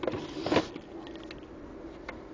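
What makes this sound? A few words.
sewing machine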